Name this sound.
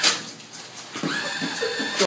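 paper towel dispenser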